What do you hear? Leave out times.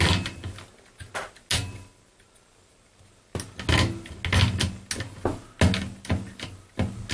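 Feliks-M pinwheel calculator's carriage being shifted by hand along its rail, clicking through its indexing detent positions in four bursts of rapid clicks with short pauses between.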